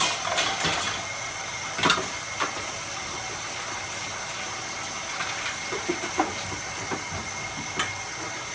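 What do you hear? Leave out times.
Kitchen faucet running steadily into a stainless steel sink, with scattered clinks and knocks from things handled in the basin.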